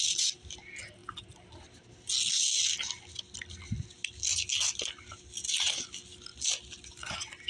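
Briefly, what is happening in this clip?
Printed paper cover insert of a DVD case being torn up and handled by hand: a run of irregular ripping and crinkling bursts with short pauses between them.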